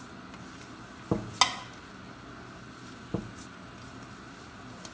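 A hand mixing mashed potato in a stainless-steel bowl, faint, with three light knocks against the bowl, the second a sharper metallic click.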